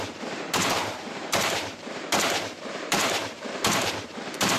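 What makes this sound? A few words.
rifle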